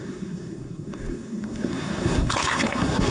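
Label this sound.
water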